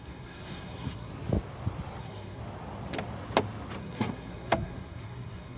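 A series of sharp knocks and clicks inside a car cabin, about six of them spaced half a second to a second apart, over a steady low hum. These are handling knocks from someone moving about in the car's cabin.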